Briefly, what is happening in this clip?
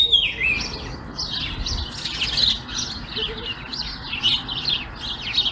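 Songbirds singing.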